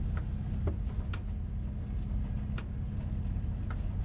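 An engine idling with a steady low drone, heard from inside a car's cabin, with scattered light ticks now and then.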